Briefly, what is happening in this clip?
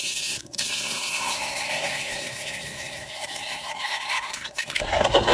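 Ice auger boring through lake ice: a steady grinding of the blades cutting.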